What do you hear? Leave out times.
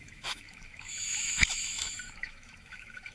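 Open-circuit scuba diver breathing underwater, heard through a camera housing.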